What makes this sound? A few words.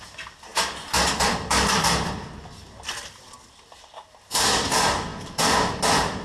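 knocks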